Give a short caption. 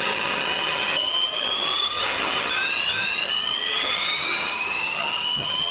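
An evacuation alarm sounding a whoop.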